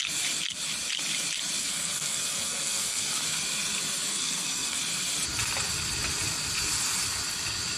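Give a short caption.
A thin slice of beef frying in oil in a small camping pot over an alcohol stove: steady sizzling.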